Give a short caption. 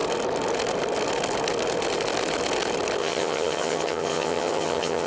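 Steady rush of wind over a bicycle-mounted camera's microphone, with tyre and road noise, during a fast downhill descent.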